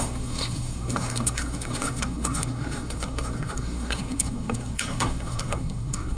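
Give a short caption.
Scattered clicks and knocks of plastic and metal parts being handled: a CPU cooler's black plastic air duct being worked on its heatsink.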